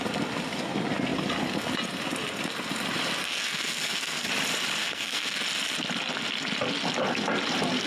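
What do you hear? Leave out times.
Meatballs sizzling in a frying pan, a steady hiss throughout, with mashed potato being stirred and utensils knocking and scraping against the pots now and then.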